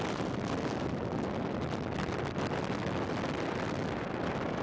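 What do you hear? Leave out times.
Steady rush of wind on the microphone of a camera riding on a moving motorcycle, mixed with the motorcycle's engine and road noise.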